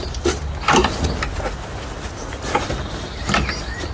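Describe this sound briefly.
Rustling of a KTM Terra Adventure textile motorcycle jacket as it is handled, with scattered clicks and short zip and fastener scrapes while its pockets and flaps are closed.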